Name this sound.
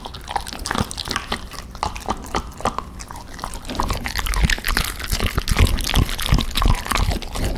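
dog chewing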